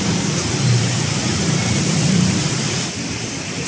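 Road traffic: the steady engine and tyre noise of passing vehicles, heavy for the first two or three seconds and easing off after that.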